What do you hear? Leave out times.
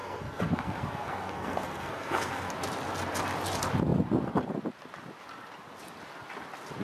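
Scattered clicks and knocks of metal parts on a Sheldon metal lathe being handled and worked on by hand, over a steady background hiss.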